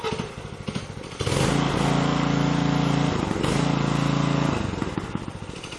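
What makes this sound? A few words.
go-kart engine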